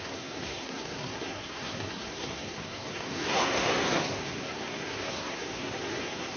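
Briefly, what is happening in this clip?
AEG 50750 dishwasher running its wash program: water spraying and splashing inside the tub as a steady hiss.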